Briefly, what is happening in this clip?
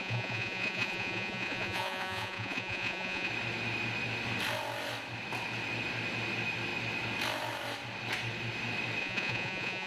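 Electric wood grooving machine running: a steady motor hum under a constant high whine from the spinning cutter.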